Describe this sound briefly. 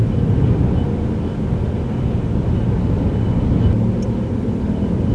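Strong gusty wind buffeting the microphone in a steady low rumble, mixed with the sound of passing road traffic.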